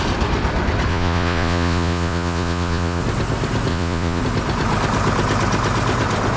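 Grain bin unloading auger running as oats slide down into it: a constant mechanical drone under a steady rushing hiss of moving grain.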